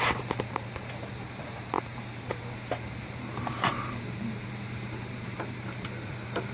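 A low steady hum with a scattered handful of faint clicks and knocks, and one sharper click a little past three and a half seconds in.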